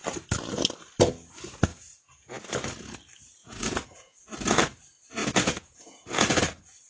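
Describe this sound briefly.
Threaded plastic PVC fitting being screwed into a steel sump pump's discharge port.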